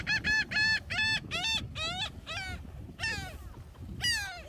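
Laughing gull calling: a fast run of short, arched notes, about four a second, that slows into a few longer, falling notes further apart.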